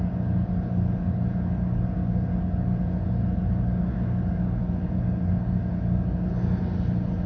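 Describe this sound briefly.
A steady low hum that does not change, with no distinct events on top of it.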